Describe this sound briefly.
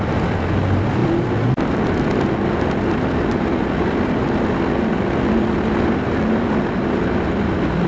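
A car's engine and road noise heard from inside the cabin while driving.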